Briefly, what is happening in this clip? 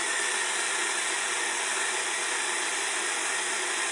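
Handheld gas torch with a brass burner on a yellow gas cylinder, burning with a steady hiss. Its flame is heating a soldered copper pipe joint on a refrigerator compressor to unsolder it.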